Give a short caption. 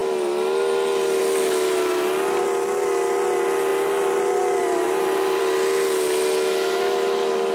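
Bradley 32-inch commercial stand-on mower's engine running steadily at full throttle while mowing, its pitch wavering slightly.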